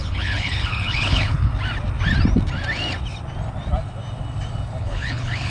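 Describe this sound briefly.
Electric RC rock crawler's motor and geartrain whining in short bursts of throttle, the pitch rising and falling as it works slowly over rocks, over a steady low rumble.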